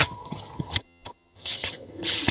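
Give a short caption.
A few sharp clicks and knocks over faint room noise.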